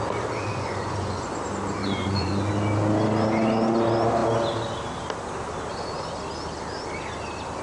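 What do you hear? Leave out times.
Small birds chirping and singing in a dawn chorus.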